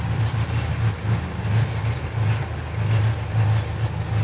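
Leopard 45 catamaran's inboard diesel engine running in forward gear at low speed, a low throb that pulses in a regular rhythm.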